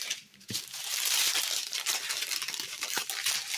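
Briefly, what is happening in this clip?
Small clear plastic bags of diamond-painting drills crinkling and rustling in irregular bursts as they are handled and laid out one after another.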